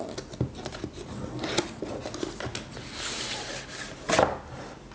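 Cardboard packaging being handled, its inner tray sliding out of the paperboard sleeve: scraping and rustling of card with a few sharp taps, the loudest about four seconds in.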